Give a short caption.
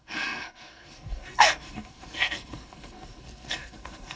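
A woman's harsh, panting breaths and gasps in frustration as she thrashes about.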